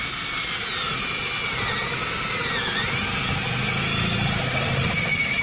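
Cordless drill running a 1-inch spade bit through a plastic kayak hull: a steady motor whine with the rasp of the bit cutting. The pitch sags about halfway through as the bit bites under load, then recovers.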